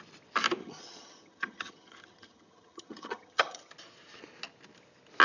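Scattered clicks, knocks and scrapes of a screwdriver prying at a stiff plastic piece beside a car battery, working its hidden tabs loose. There are louder scrapes about a second in and again near the end.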